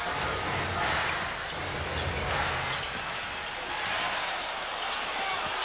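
Arena crowd noise during live basketball play, swelling and easing in waves, with faint basketball bounces on the hardwood court.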